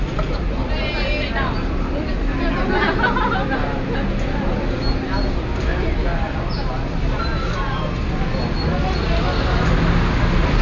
Qingdao E. Rd., Taipei City - In convenience stores
In convenience stores, Binaural recordings, Sony PCM D50 + Soundman OKM II